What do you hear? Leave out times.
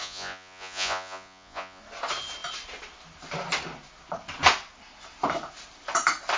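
Ceramic cat drinking fountain's pump starting up and bubbling, with water gurgling in irregular short spurts. There is only half a litre of water in it, too little for the pump to draw water properly.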